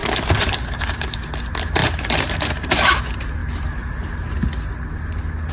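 Clear plastic packaging bag crinkling and crackling as it is opened and a fabric pouch is pulled out, busiest over the first three seconds, with sharp crackles about two and three seconds in, then quieter handling.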